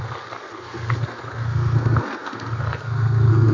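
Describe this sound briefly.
Motorcycle riding at speed on a wet road: engine and road noise with wind rumbling on the microphone.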